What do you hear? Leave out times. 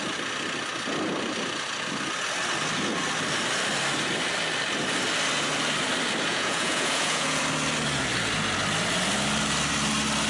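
2016 John Deere 5115M tractor's four-cylinder diesel engine running.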